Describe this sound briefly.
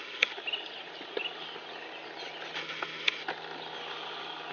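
Outdoor rural ambience: a dense chorus of birds chirping over a steady low hum.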